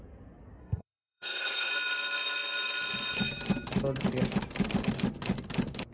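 A bell ringing loudly, a school bell marking the end of class, with a bright metallic ring of many high tones. It starts about a second in, after a brief cut to silence, and for the last couple of seconds breaks into a rapid clatter of strikes.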